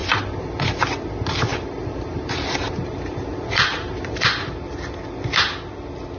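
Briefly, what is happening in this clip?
Knife cutting cucumber on a wooden cutting board.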